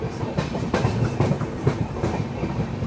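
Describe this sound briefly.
Passenger train running on the track, heard from inside a sleeper coach.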